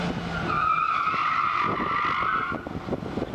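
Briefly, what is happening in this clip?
Suzuki Swift Sport's tyres squealing in a string of long, wavering squeals as the car is flung through a cone course. Between the squeals its 1.6-litre four-cylinder engine revs up and down.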